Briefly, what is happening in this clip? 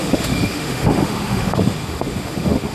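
Airport apron noise: a steady rumble of aircraft engines with a faint high whine above it, wind buffeting the phone's microphone, and scattered knocks of handling and footsteps.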